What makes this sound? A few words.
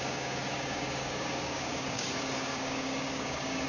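machinery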